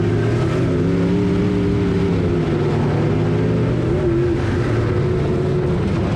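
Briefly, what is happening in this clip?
Hotmod dirt-track race car's engine at racing speed, heard from on board the car.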